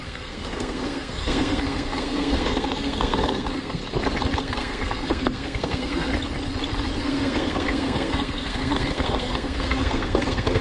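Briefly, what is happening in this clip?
Mountain bike riding fast down a dirt forest trail: continuous tyre noise over the ground with frequent rattles and knocks from the bike, and a steady buzz that drops out briefly a few times. Heavy wind rumble on the camera microphone.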